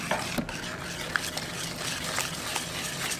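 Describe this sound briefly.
Eggs and sugar being stirred by hand in a stainless steel bowl, the utensil clicking rapidly against the metal.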